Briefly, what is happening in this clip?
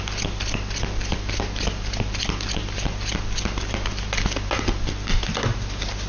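A deck of oracle cards being shuffled by hand: a quick, irregular run of light clicks and slaps.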